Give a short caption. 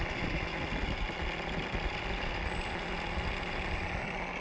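Wind buffeting the microphone: a steady rush with an uneven low rumble.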